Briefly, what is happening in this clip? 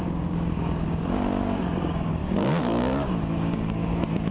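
Motocross bike engine heard from the rider's helmet, revving up and down again and again as the rider works the throttle and gears around the track.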